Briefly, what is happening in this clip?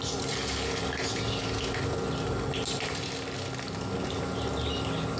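Raw potato pieces sizzling as they start to deep-fry in hot sunflower oil.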